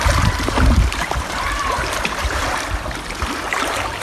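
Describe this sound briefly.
Pool water sloshing and splashing as a person swims slowly through it.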